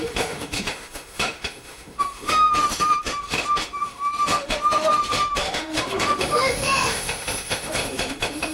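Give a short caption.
Indistinct voices of children and adults talking in a small room, with frequent crackling handling noise.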